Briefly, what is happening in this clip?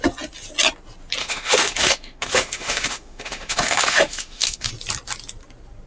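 Trading-card pack wrappers being torn open and crinkled by hand, in short irregular rips and rustles, with cards handled between them.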